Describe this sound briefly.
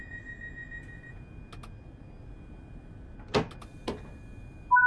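Class 314 electric train's door equipment.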